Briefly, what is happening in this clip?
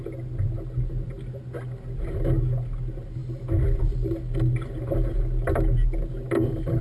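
Motorboat engine running steadily, with water washing along the hull. A few sharp knocks come through it.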